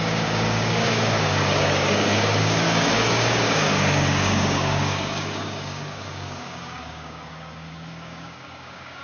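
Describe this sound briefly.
Fire trucks' engines revving and pulling away as they drive past one after another, with road noise.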